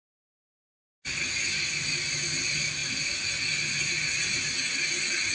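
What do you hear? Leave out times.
Hot air rework station's nozzle blowing a steady hiss onto a freshly placed Wi-Fi chip to melt its solder.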